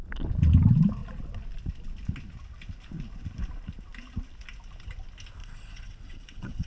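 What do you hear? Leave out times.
Underwater water sounds picked up through a camera housing during a spearfishing dive: muffled sloshing and small clicks.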